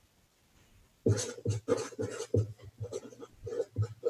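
Felt-tip marker writing digits on paper: a faint run of short pen strokes starting about a second in.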